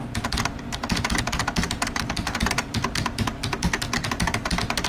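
Rapid, irregular clicking of keys being typed on a computer keyboard, several keystrokes a second, stopping near the end.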